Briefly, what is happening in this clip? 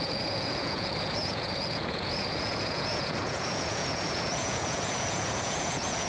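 A car driving along a road: steady engine and tyre noise.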